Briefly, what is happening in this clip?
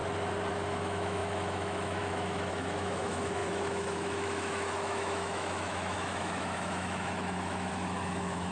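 Bobcat S205 skid steer's Kubota 66 hp turbo diesel engine running steadily as the machine drives.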